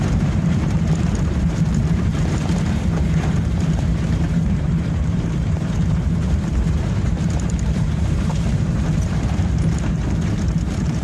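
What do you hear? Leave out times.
A vehicle's engine running steadily while driving, a continuous low hum with road noise and no change in pace.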